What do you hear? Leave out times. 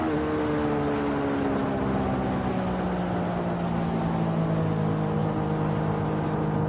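Yamaha XSR900's 847 cc inline-three engine being ridden hard, its revs rising and falling with gear changes and throttle.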